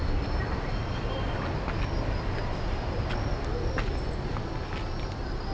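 Night-time outdoor ambience: a steady low rumble with faint, high, even chirring like insects, and a few faint clicks.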